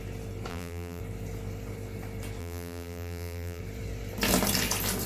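Water from a plastic fish-shipping bag poured through a hand net into a plastic bucket. It splashes for about a second near the end, over a steady low hum.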